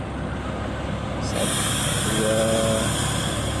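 Agra Mas coach's diesel engine running as the bus drives past, with a loud hiss coming in about one and a half seconds in and a short pitched sound near the middle.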